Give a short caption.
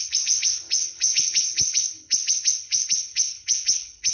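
Small songbird singing.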